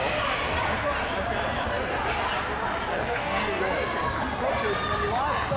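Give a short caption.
Dodgeballs bouncing and smacking off the gym floor, walls and players, with a few sharper hits standing out, over constant calling and chatter from many players across the courts.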